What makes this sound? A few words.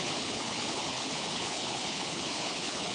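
stream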